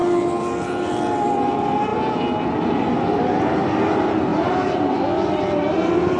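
Several dwarf race cars, small replica racers powered by motorcycle engines, running together at race pace. Their engine notes blend into a loud, steady drone, with several pitches rising and falling as individual cars speed up and slow down.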